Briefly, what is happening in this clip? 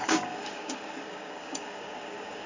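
Apple II-compatible 5.25-inch floppy drive booting a DOS 3.3 disk: a quiet whir of the spinning disk with irregular clicks of the read head stepping.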